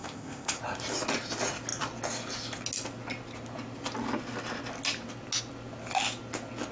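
Chopsticks clicking and tapping against a tabletop griddle and dishes while picking up pieces of grilled beef: a string of light, irregular clicks over a faint steady hum.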